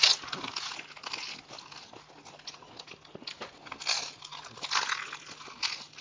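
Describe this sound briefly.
Crisp fried fuchka (pani puri) shells topped with sev crunching as they are bitten into and chewed, several mouths at once.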